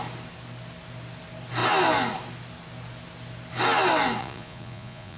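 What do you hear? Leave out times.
1500-watt Drill Master heat gun switched in short pulses by a PID controller through a solid-state relay.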